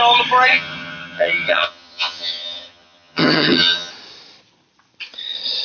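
Voices on a phone recording inside a school bus over the steady low hum of the bus's idling engine, both cutting off suddenly about one and a half seconds in. About three and a half seconds in, a man gives a short throat-clear.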